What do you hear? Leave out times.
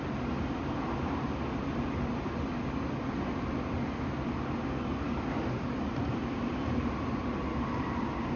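Chiba New Town Railway 9100-series electric train with Toyo Denki GTO-VVVF traction, heard from inside the passenger car running at a steady speed. The wheels rumble on the rails under a steady hum that holds one pitch.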